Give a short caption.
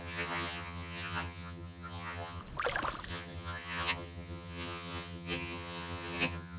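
Splashing steps in shallow water and wet clay at the water's edge. A few sharp clicks stand out as a baitcasting reel is handled.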